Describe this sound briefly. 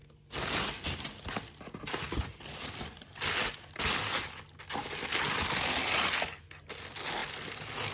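Hands unpacking a delivery box: packaging rustling in irregular bursts, now louder, now quieter. A few short wordless vocal sounds from a woman come in between.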